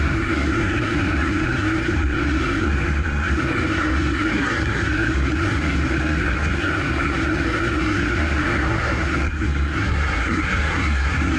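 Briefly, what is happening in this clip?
Slightly modified Yamaha Banshee 350 twin-cylinder two-stroke engine pulling hard at full throttle.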